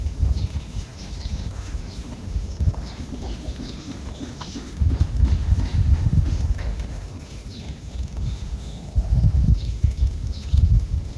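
Small birds chirping outdoors in clusters of short, high chirps, with bursts of low rumble at times, loudest about five seconds in and again near the end.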